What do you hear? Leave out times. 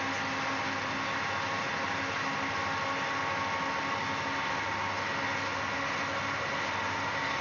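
Diesel-electric freight locomotives running under power at speed, a steady engine drone with a faint whine, blended with the road and wind noise of a vehicle pacing alongside.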